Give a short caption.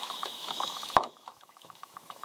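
Seawater sloshing and splashing around a camera held at the surface.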